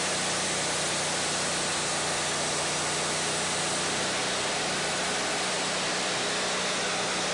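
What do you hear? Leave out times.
Wood-Mizer LT40 portable band sawmill running steadily, its engine and moving band blade making a loud, even noise over a steady hum.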